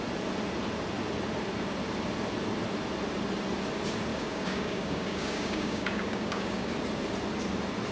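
Steady background hiss and low hum with a few faint ticks about halfway through.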